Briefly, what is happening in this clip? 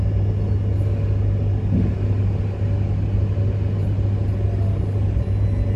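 Southeastern Class 376 Electrostar electric multiple unit pulling out of the station: a steady low rumble and hum from the train.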